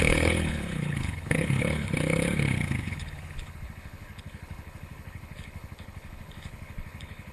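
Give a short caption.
Dirt bike engine revving under load on a hill climb.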